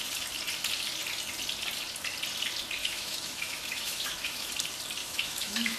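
Coated halibut pieces frying in oil in a pan: a steady sizzle with crackling pops.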